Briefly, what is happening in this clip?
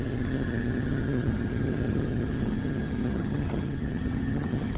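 ATV engine running steadily at cruising speed, heard from the quad itself, with tyre and wind noise on a gravel road.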